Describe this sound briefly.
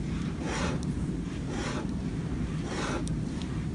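Pen drawing long straight strokes on paper.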